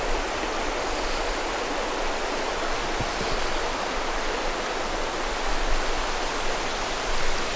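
Shallow river flowing over a stony bed and riffles: a steady rushing hiss. Wind on the microphone adds a low rumble that grows stronger near the end.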